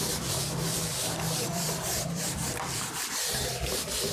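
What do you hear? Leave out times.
Handwriting: continuous scratchy strokes of a pen on a writing surface, with small sharp ticks, over a steady low electrical hum.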